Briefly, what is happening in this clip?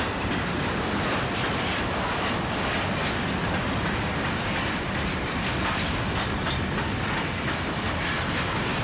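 Railroad cars rolling past at steady speed, a constant rumble and rattle with many sharp clicks from the wheels passing over rail joints.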